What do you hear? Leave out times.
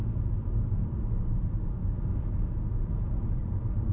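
Steady road noise from a moving car heard inside the cabin: a low, even rumble of tyres and engine at cruising speed.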